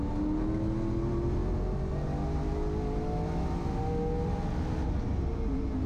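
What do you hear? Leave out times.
Holden Commodore saloon race car's engine, heard from inside the stripped cabin at racing speed. The engine note climbs in pitch several times and drops back between climbs, over steady road and wind noise.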